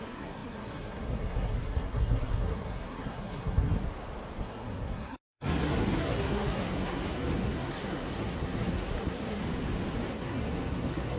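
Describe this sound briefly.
Rushing water with low gusts of wind buffeting the microphone.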